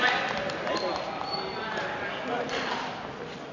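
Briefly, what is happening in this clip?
Badminton play echoing in a large gym hall: sharp racket strikes on the shuttlecock, footfalls and brief shoe squeaks on the wooden court floor.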